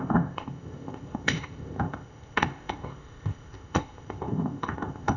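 Scattered metal clicks and knocks as a steel Firebird hood latch is clamped into a small bench vise and pliers are handled and set down. A sharp knock at the start is the loudest, then lighter clicks about once a second.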